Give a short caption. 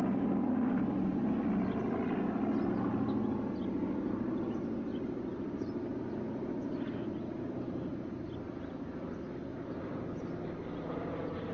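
Boeing B-17G bomber's four Wright R-1820 Cyclone radial engines droning overhead in a steady, beating hum that fades gradually as the plane flies away.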